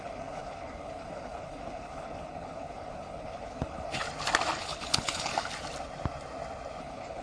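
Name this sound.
fish splash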